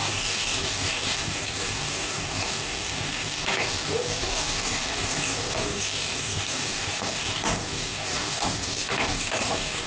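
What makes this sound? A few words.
frying food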